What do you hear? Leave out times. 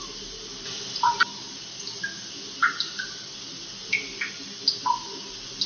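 Water dripping.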